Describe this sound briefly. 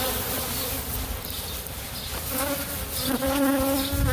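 Honey bees buzzing in flight around a hive entrance.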